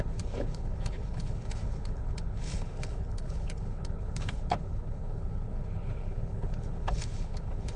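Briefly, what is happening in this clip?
Car engine idling, heard from inside the cabin as a steady low rumble, with a run of light clicks throughout.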